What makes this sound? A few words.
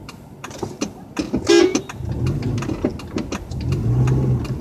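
turn signal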